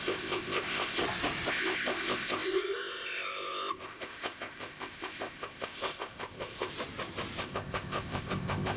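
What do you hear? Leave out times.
A steam locomotive working hard as it pulls away, rhythmic exhaust beats over a steady hiss of escaping steam.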